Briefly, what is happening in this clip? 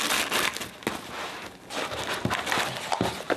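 Rustling and crinkling of a Think Tank Retrospective 7 fabric shoulder bag and the drone accessories being handled and packed into its divided compartments.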